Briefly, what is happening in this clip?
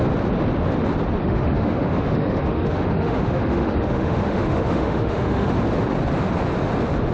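Steady, loud wind rush over a camera microphone on a road bicycle descending at about 55–65 km/h.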